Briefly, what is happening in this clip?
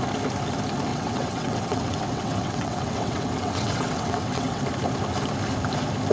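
Raw chicken wings frying in hot oil in a nonstick pan: a steady sizzle with scattered crackles and pops as more pieces are laid into the oil.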